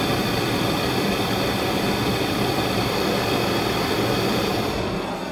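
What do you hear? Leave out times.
Handheld gas torch burning with a steady rushing hiss, heating a small steel screw to red heat for hot bluing.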